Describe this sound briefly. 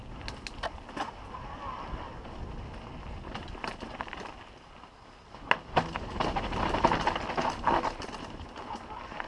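Mountain bike rolling down a dirt and rock trail: tyre noise, wind on the helmet-mounted camera, and irregular knocks and clatter from the bike over rough ground.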